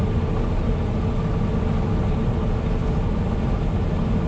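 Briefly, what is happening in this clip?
Steady drone of a semi truck's engine and road noise heard inside the cab while cruising at constant speed, with a faint steady whine above the rumble.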